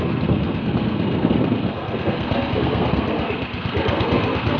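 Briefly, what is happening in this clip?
Small engine of a motorized outrigger fishing boat running steadily at low speed, with a continuous rapid firing pulse. Swells of wind and wave noise rise over it now and then.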